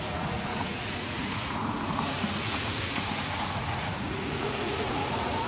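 Cars passing close by on a wet road, their tyres hissing through the surface water over a low engine hum, the hiss swelling as each car goes by.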